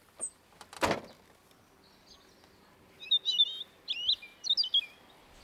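A single thump about a second in, as the car's rear hatch is shut. Then, from about three and a half seconds in, birds chirping in a run of short, quick calls.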